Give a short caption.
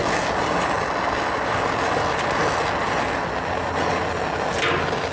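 Handheld propane torch flame hissing steadily against painted sheet steel.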